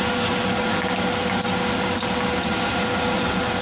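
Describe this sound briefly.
Steady machine hum with a faint steady tone, like a small motor or fan running, with a few faint light ticks.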